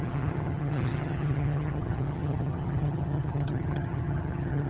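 Steady low rumble of outdoor background noise, with a faint steady hum and no distinct events.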